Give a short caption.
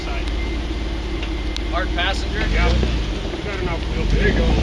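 Four-door Jeep Wrangler JK engine revving in bursts, its pitch rising and falling, as the Jeep crawls under load up a steep rock ledge.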